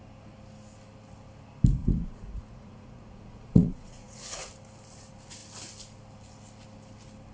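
Two knocks of a bowl set down on a table, about one and a half and three and a half seconds in, then a soft crinkling rustle of plastic cling film being peeled off the bowl of risen dough.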